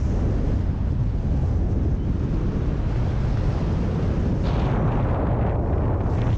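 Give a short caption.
Wind buffeting the microphone of a jumper's body-mounted camera under an open parachute in flight.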